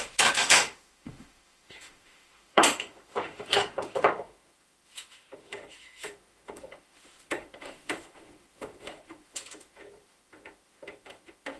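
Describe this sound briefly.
Hand-tool and handling noise from dismantling a solar inverter.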